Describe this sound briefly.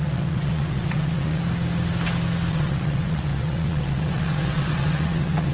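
Jeep engine idling steadily: a low, even hum with no revving.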